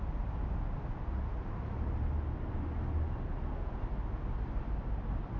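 Steady city road traffic noise: a continuous rumble of passing cars and scooters.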